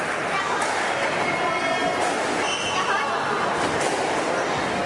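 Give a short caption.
Squash rally: the ball is struck sharply by rackets and smacks off the front wall and the wooden floor again and again, with rubber-soled shoes squeaking on the court.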